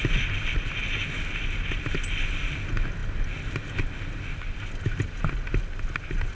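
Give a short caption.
Downhill mountain bike coasting fast down a dry dirt and gravel trail: steady rolling noise with frequent knocks and rattles from the bike over bumps, and wind rumble on the microphone.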